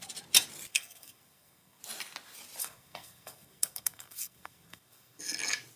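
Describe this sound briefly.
Hand tools working small rusty sheet-metal parts.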